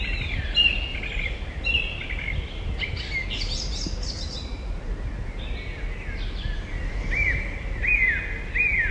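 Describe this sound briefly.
Woodland birdsong: several small birds chirping and singing, with quick runs of repeated falling notes, over a faint steady low hum.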